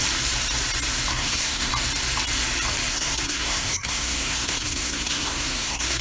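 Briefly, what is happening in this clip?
Ground beef, red onions and peppers sizzling steadily in a stainless steel frying pan while a plastic slotted spatula stirs and scrapes through them.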